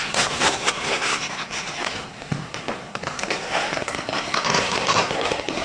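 Irregular scratching, clicking and crackling, denser about four and a half seconds in: a green iguana's claws and tail scraping the floor as it moves.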